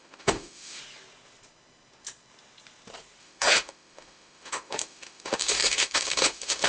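Plastic shrink-wrap on a Panini Prizm football blaster box being torn and crinkled off by hand, crackling from about five seconds in. Before that, a couple of soft knocks and one sharp crack about three and a half seconds in as the cardboard box is picked up and handled.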